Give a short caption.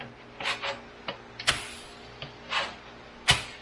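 Plastic spatula scraping under pancakes on a nonstick electric griddle and slapping them back down as they are flipped.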